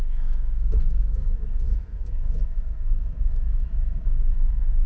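Low, steady rumble of a car driving slowly, heard from inside the cabin: engine and road noise.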